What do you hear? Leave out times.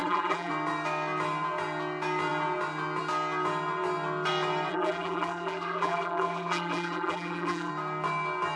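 Three stationary bronze church bells, a set in E-flat cast by De Poli in 1947, rung by hand in a Friulian scampanotada: ropes tied to the clappers strike the bells in a fast, rhythmic pattern, and the tones overlap and ring on. Loud and close, heard from inside the belfry.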